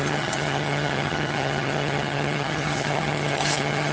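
Orion Teletrack alt-az mount's motors humming steadily as it slews on its own between panorama points, with one faint tick near the end.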